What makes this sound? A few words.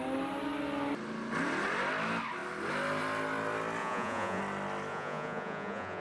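motorcycle engine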